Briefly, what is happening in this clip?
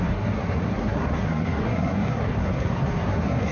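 Inside the cabin of a 1949 Armstrong Siddeley Lancaster 16 hp on the move: its six-cylinder engine running steadily with tyre and road noise. The engine is still misfiring, not yet firing on all cylinders.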